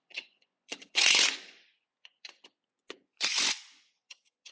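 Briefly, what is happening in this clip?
Impact wrench with a 9/16 socket running the nuts down on a sprint car wheel.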